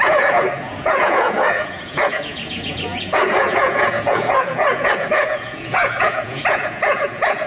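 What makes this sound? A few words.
dog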